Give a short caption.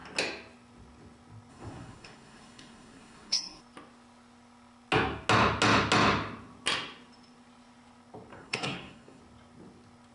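Hammer tapping the bolt through the rear suspension vertical link and leaf-spring eye of a Triumph Spitfire, metal on metal. A few scattered taps come first.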